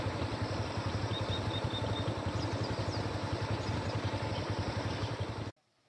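Steady, low hum of a vehicle engine under roadside background noise, with a few faint bird chirps about a second in; the sound cuts off abruptly near the end.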